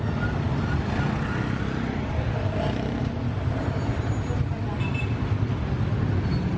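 Street traffic of motorcycles and motorcycle-sidecar tricycles running and passing close by, a steady low engine hum with road noise.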